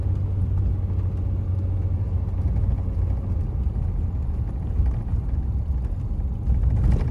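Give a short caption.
Car driving along a lane, heard from the vehicle: a steady low rumble of engine and tyres.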